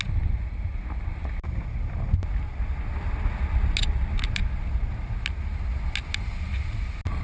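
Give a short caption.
Wind buffeting the microphone of a kite-borne camera: a loud, uneven low rumble that swells and eases, with scattered sharp clicks.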